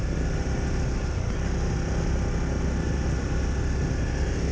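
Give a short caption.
Trail motorcycle's engine running steadily while being ridden along a rough dirt track, with a heavy low rumble throughout.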